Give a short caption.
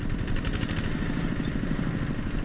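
Kubota two-wheel walking tractor's single-cylinder diesel engine running with a fast, even knocking beat while it pulls a loaded trailer.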